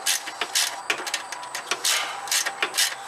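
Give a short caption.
Ratchet wrench clicking in quick runs of pawl clicks as it tightens the nut on a riding mower's steering shaft, seating a new steering bushing.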